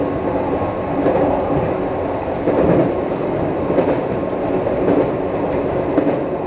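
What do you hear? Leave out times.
JR East 211 series 3000 subseries electric multiple unit heard from inside its motor car, whose externally fan-cooled traction motors are very loud at speed.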